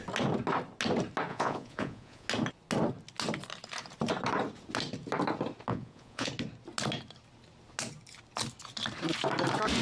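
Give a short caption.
Firewood being split into kindling on a log chopping block.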